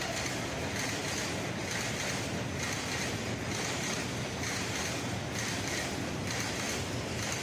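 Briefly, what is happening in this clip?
Freight train, a WAG-9 electric locomotive hauling BTPN tank wagons, passing at speed.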